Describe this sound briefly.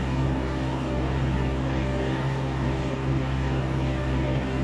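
A 35-horsepower TYM compact loader tractor's diesel engine running steadily at an even pitch as the tractor drives along in medium range on its hydrostatic transmission.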